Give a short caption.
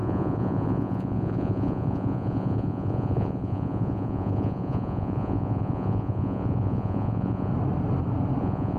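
Ford Transit van's 2.4 Duratorq diesel engine running while driving, heard from inside the cab with road noise. The van is carrying a load.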